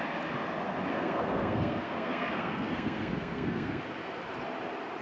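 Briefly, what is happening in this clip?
Jet engines of a Batik Air Boeing 737-800 (CFM56-7B turbofans) as the airliner lands, with a steady rush on final approach.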